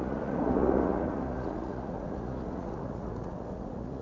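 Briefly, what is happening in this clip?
Boeing 737-800's CFM56-7B turbofan engines at takeoff thrust: a steady rumble with a faint high whine. The sound fades gradually as the jet rolls away down the runway and lifts off.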